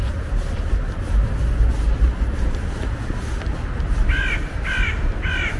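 A crow cawing three times in quick succession, over a constant low rumble.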